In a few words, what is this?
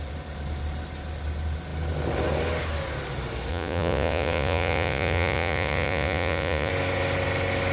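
car engine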